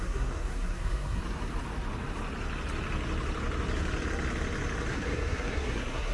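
Street traffic: a steady low rumble of vehicle engines with road noise.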